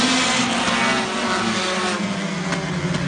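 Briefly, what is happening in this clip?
A pack of short-track stock cars racing by, several engines running hard together over a steady wash of tyre and exhaust noise.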